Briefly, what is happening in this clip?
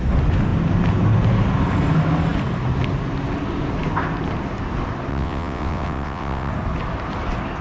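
Outdoor street ambience.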